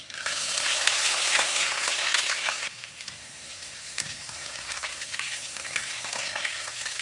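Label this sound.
deep frying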